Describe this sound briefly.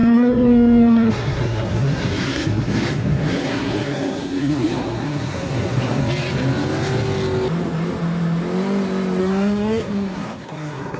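Drift car engine revving up and down hard through a drift run.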